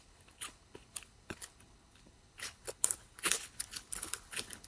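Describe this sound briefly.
Hands squishing, pulling and stretching fluffy slime mixed with foam beads: an irregular run of soft crackles, small pops and tearing sounds as the slime is squeezed and pulled apart.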